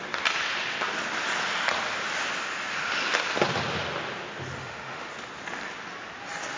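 Ice hockey play: skates scraping and hissing on the ice, with a few sharp cracks of sticks and puck. The loudest cracks come about three and a half seconds in, followed by a dull thud.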